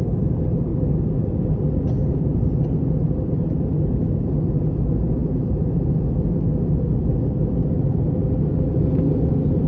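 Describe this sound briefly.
Steady cabin noise inside an Airbus A321 airliner: a low, unchanging rumble of engines and airflow.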